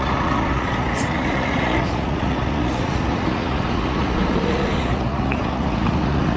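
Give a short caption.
Slow-moving scooter and motorcycle traffic: the rider's own Yamaha NMAX 155 and the surrounding scooters' small engines running at low speed, making a steady traffic rumble.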